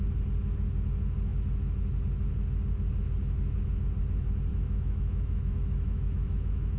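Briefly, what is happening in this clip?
Tadano all-terrain crane's diesel engine running steadily while the crane is worked, heard from inside the operator's cab, with a steady higher tone over the engine drone.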